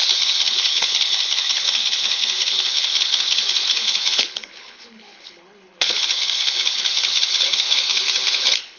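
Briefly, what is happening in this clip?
Self-built Lego Technic paper shredder running with a fast, dense plastic rattle.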